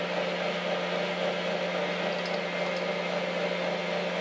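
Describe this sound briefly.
Milling machine running with a steady hum, spindle turning, as it sets up to mill flats on a drawbar.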